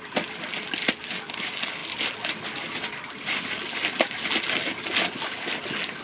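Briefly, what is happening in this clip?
Plastic bags and a plastic mailer envelope crinkling and rustling as they are handled and torn open, with many short irregular crackles.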